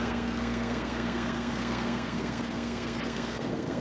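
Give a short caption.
Small railway locomotive's engine running steadily as it pushes wagons loaded with rails along narrow-gauge track, mixed with the rumble of the moving train.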